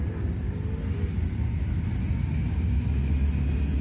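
Large diesel truck engine running close by: a steady, low rumble that builds slightly toward the end.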